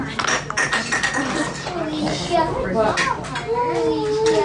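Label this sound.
voice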